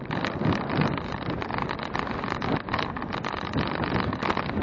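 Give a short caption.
Wind rushing over the microphone of a bicycle on the move at road speed, a dense noise that comes and goes unevenly.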